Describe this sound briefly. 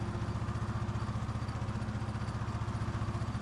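Farm tractor's diesel engine heard from inside the cab while pulling a ridger.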